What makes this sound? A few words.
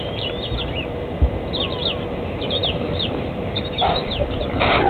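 birds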